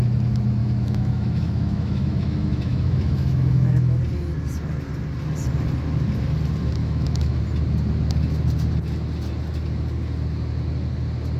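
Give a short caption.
Inside the carriage of a V/Line diesel passenger train running along the line: a steady low engine hum over the rumble of the wheels on the track.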